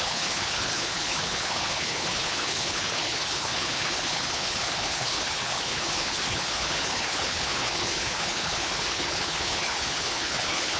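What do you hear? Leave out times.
Steady, even rushing noise, like falling water or hiss, with a faint low hum underneath.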